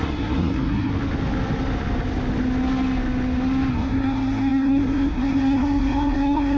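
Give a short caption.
Legend race car's Yamaha four-cylinder motorcycle engine running hard, heard from inside the cockpit while lapping a short oval.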